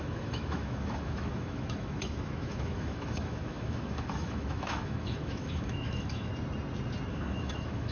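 Chinese cleaver cutting a red bell pepper on a plastic cutting board: three sharp knocks of the blade on the board, about two, three and four and a half seconds in, over a steady low background hum.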